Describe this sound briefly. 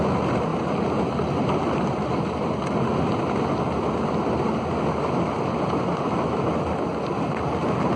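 Heavy thunderstorm rain falling steadily, with scattered drops tapping close by.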